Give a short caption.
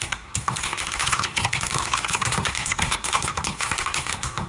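Fast typing on a Royal Kludge RK S108 mechanical keyboard with clicky blue switches and round, flat ABS double-shot keycaps.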